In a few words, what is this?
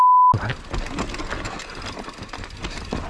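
mountain bike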